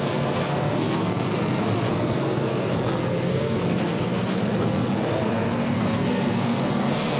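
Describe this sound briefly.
Engines of several classic-bodied dirt-track race cars running hard as a pack laps the oval. Their pitches shift and overlap in a steady din that swells as the cars come past.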